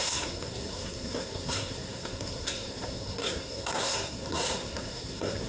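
Metal spoon stirring a thick bitter gourd and egg stir-fry in a metal pot, with irregular clinks and short scrapes of spoon against the pot, about one or two a second.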